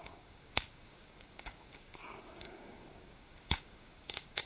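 Fingers working the small plastic parts of a Micro Galaxy Squadron X-Wing toy, trying to open it. There is a sharp click about a second in and a cluster of clicks near the end, with fainter taps and scrapes between.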